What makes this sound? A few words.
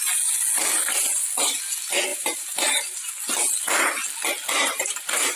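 ladle stirring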